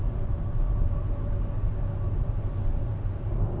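Steady low rumble of a car driving on the road, heard from inside the cabin, with a faint steady hum over it.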